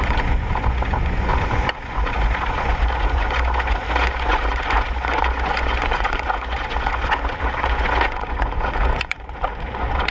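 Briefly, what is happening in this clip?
Mountain bike rolling fast down a gravel track: the tyres rumble on the loose surface, wind buffets the microphone, and the bike gives off scattered short rattles and knocks over the bumps.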